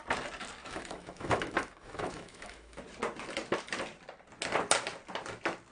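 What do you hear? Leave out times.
Clear plastic toy packaging crinkling and crackling in irregular bursts as it is handled and pulled away from the puppet.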